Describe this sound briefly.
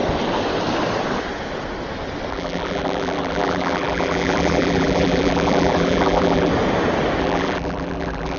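Sea waves breaking and washing over a rocky cobble shore, swelling and ebbing.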